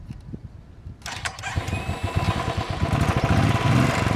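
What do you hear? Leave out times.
Royal Enfield Thunderbird 350X's 346 cc single-cylinder engine ticking over quietly.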